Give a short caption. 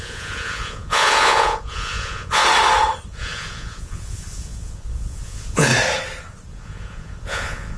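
A man breathing hard from exertion during a leg workout, with about five forceful exhales.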